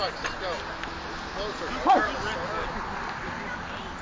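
Indistinct voices carrying across an open field, with one louder, short pitched cry about two seconds in.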